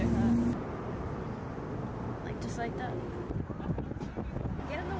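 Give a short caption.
Road traffic: cars running past on a street, with people's voices in the background.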